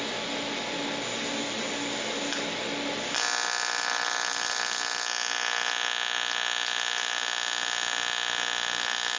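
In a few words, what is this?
TIG welding arc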